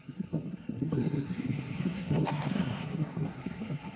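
Electric radio-controlled car on a 3S LiPo battery speeding along tarmac: its motor gives a high whine that rises and falls in pitch as it goes by, loudest about halfway through.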